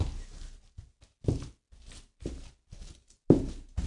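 High-heeled pumps stepping on fries and crushed burger scattered over a diamond-plate metal floor: about six separate heel-and-sole strikes, each with a short crushing tail, the loudest about three and a half seconds in.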